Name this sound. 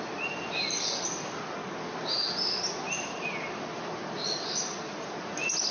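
bird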